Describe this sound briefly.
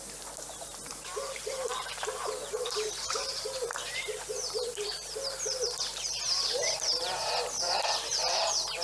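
A chorus of wild birds calling: first a short run of repeated, falling call notes.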